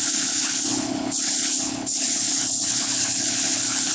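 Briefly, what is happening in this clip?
Adhesion promoter being sprayed onto a vehicle's body panel.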